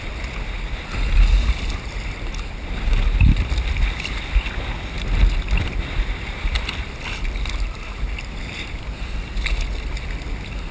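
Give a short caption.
Water splashing and rushing along a sea kayak's hull as it is paddled through choppy water.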